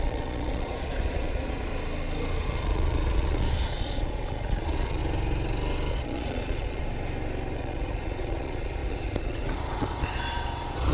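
Motorcycle engine running steadily at low speed, with a louder low swell near the end.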